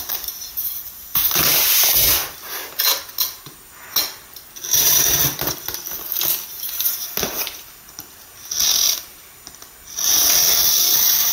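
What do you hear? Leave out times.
A taped cardboard shipping box being handled and opened: irregular bursts of packing tape tearing and cardboard scraping and rustling.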